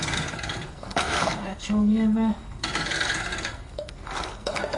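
Roller drive chain of a 110 cc ATV being pulled through over the sprocket, its metal links clinking and rattling in uneven spells, with a sharp clack about a second in.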